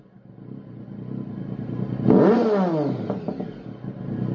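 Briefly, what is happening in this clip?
Triumph Tiger 1050's three-cylinder engine breathing through a Lextek YP4 aftermarket silencer.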